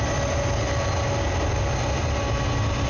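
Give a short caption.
Jet aircraft engines running steadily, with several held whining tones over a low rumble.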